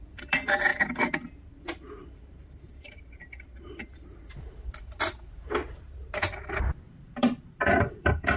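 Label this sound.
metal parts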